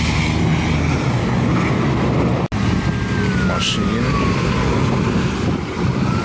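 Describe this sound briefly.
Heavy diesel semi-truck engines in a run of short clips, running and revving with a deep, steady drone.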